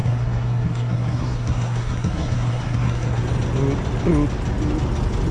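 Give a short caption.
Motorized bangka's engine running with a steady low drone during a short boat crossing.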